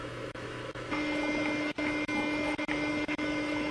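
A faint steady electrical hum with a high whine in it, starting suddenly about a second in over low hiss, with a brief dropout near two seconds.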